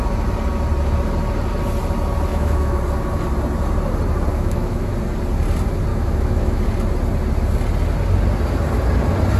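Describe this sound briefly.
Volvo B7TL double-decker bus's six-cylinder diesel engine running, heard from inside the bus as a steady low drone.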